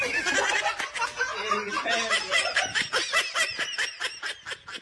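Human laughter, with quick, evenly repeated laughs in the second half.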